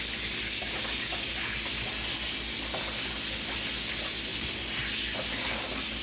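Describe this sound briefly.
A kitchen faucet running a steady stream of water onto a soapy multi-cup baking tin in the sink as it is rinsed out.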